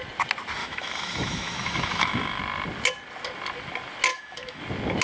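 Three sharp metallic clicks about a second apart, made by a center punch marking drilling points on the aluminium-alloy head of a kitchen meat hatchet.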